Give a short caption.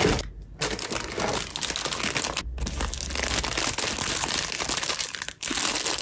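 Hands handling snack packaging.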